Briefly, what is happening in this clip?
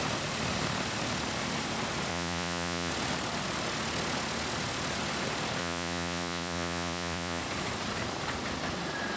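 Ilyushin Il-14's Shvetsov ASh-82T fourteen-cylinder radial engine being started on its inertia starter. A thin whine comes first.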